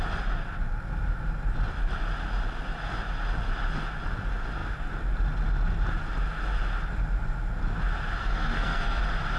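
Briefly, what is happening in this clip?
Steady wind noise buffeting the microphone.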